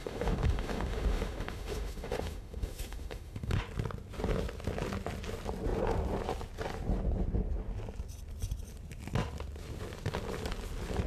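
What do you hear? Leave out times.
Gym chalk crushed in bare hands: crunchy, dusty crumbling with a sharp snap now and then as pieces break.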